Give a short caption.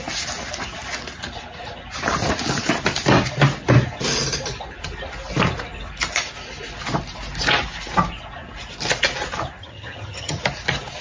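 Loose newspaper sheets handled and shuffled: paper rustling and crackling in bursts with short pauses.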